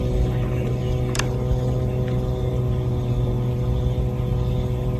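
Radio-controlled model fireboat running on the water: a steady low engine-like hum, with one sharp click about one and a half seconds in.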